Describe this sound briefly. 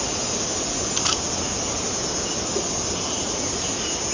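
Steady outdoor background noise with a continuous high hiss.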